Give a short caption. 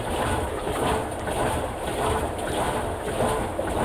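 Insignia top-load washing machine agitating its wash load.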